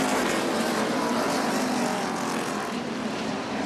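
NASCAR Cup stock cars' V8 engines racing past on the circuit: engine notes glide down in pitch near the start, then several engines run together in a steady, loud drone.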